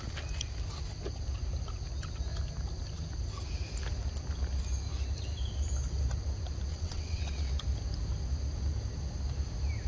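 Forest ambience: a steady high-pitched insect drone over a constant low rumble, with scattered short clicks and a few brief chirps.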